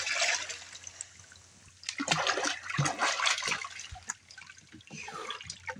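A child swimming a frog kick, splashing and churning the water: a splash at the start, a longer run of splashes from about one and a half seconds in, and a short burst near the end.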